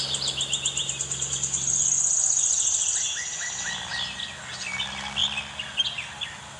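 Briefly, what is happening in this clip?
Birds chirping and twittering in many short, quick calls over a steady low mechanical hum.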